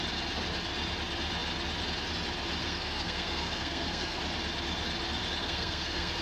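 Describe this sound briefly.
Engine of a truck-mounted water-well drilling rig running steadily, a constant even drone.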